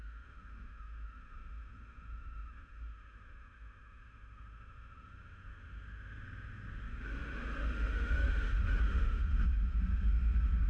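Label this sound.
motorcycle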